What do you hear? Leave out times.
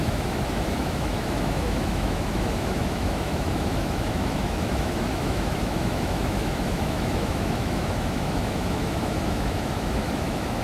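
Floodwater pouring through a dam's open spillway gates, a steady, deep roar of churning whitewater. The gates are open to lower the reservoir after heavy rain.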